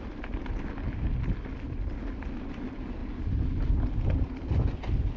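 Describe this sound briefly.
Wind rumbling on the microphone over the rolling noise of a mountain bike's tyres on a rough trail, with a few sharp ticks scattered through.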